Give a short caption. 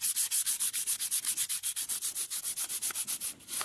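Fine sandpaper rubbed by hand in quick back-and-forth strokes over a carved wooden border, sanding back its dried colour.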